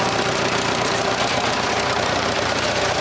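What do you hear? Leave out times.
Tractor engines running steadily under load while pulling ploughs. The engine note changes abruptly a few times as the sound switches from one tractor to another.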